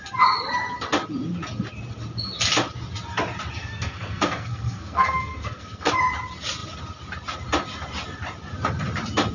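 Close-up eating sounds of people chewing and eating with their hands: a string of sharp clicks and smacks, with a few short bird chirps in the background.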